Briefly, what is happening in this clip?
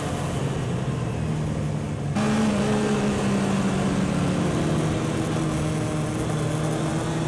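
A 1997 Honda CBR600F's inline-four engine running under way among many other motorcycles, loud throughout. Its pitch rises and falls again and again with the throttle and gear changes.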